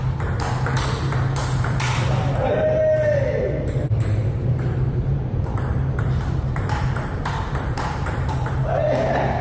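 Table tennis rally: the plastic ball clicking back and forth between paddles and the Donic table, many sharp clicks in quick succession. A person's voice calls out loudly about two and a half seconds in, and again near the end.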